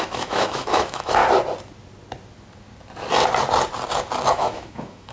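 Serrated knife sawing back and forth through a baked pistachio biscotti log on a wooden cutting board, in quick rasping strokes. Two bouts of cutting, about two seconds each, with a short pause between.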